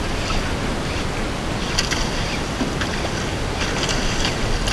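A few brief splashes on the water surface, about two seconds in and again around four seconds in, as bluefish strike at a teaser being pulled across the surface, over a faint, steady wash of water.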